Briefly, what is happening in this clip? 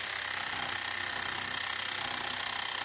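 Einhell electric jigsaw running and cutting through a wooden board, trimming off excess material.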